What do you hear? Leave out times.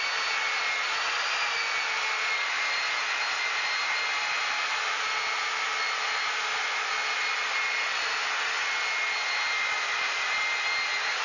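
Corded angle grinder running at full speed with a steady high whine, its disc grinding down the wooden axe handle at the head with a rough grating noise. The pitch dips slightly now and then as the disc bears into the wood.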